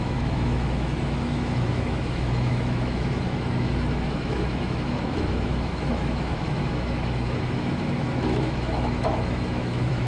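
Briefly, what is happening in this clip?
Vehicle engine running steadily at low speed.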